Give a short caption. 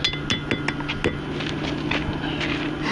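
Hand hammer striking a steel punch driven into the hole of a red-hot railroad spike on an anvil, enlarging the eye of a bottle opener.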